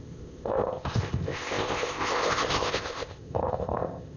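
Peeled garlic cloves dropped by hand onto a paper towel and pushed around, with the paper rustling and scratching. There are louder handfuls about half a second in and again about three and a half seconds in.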